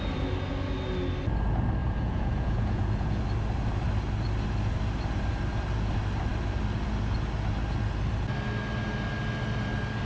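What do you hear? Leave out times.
Diesel engines of a Claas Jaguar self-propelled forage harvester and the tractors hauling its forage wagons, running steadily under load while chopping sorghum.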